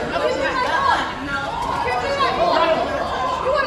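Raised voices in a heated argument, with several people talking over one another.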